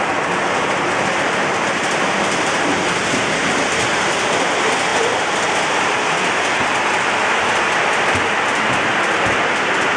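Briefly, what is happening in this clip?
Model freight train of container wagons rolling across a layout's truss bridge: a steady rush of wheel noise with fine, rapid clicking, over a constant background hiss.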